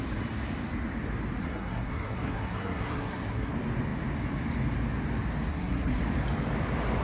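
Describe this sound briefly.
City park ambience: a steady rumble of distant road traffic, with faint short high bird chirps scattered through it.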